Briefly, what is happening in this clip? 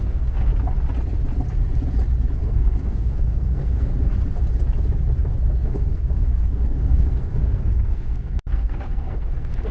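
A vehicle driving along a rough dirt trail.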